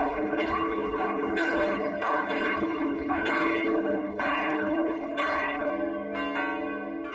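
Church bells ringing, a stroke roughly every second with long overlapping ringing; the ringing starts to die away near the end.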